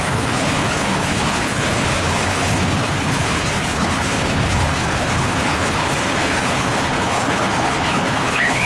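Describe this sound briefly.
Steady rain falling, a continuous even hiss, ahead of a hail storm.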